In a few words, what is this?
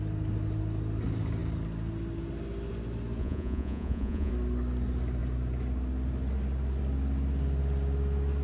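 bus engine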